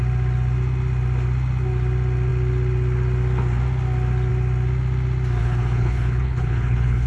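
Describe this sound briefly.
Komatsu D20P-7 crawler dozer's diesel engine running steadily as the machine drives across gravel.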